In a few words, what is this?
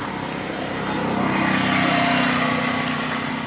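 vehicle engine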